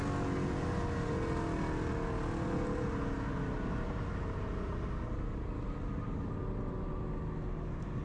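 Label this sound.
car engine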